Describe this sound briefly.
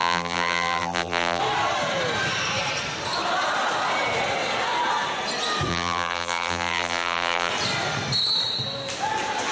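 Basketball game sounds in a large echoing gym: a ball bouncing on the hardwood floor and sneakers squeaking in short gliding squeals as players run, over a steady crowd murmur with voices.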